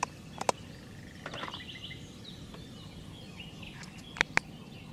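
Plastic leader box being shut, giving two sharp clicks near the start, then two more sharp clicks close together near the end. Birds chirp faintly over a steady outdoor background.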